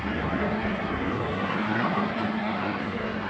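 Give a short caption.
A car engine running steadily, its pitch rising and falling as it pulls away, with a few short sharp sounds standing out above it.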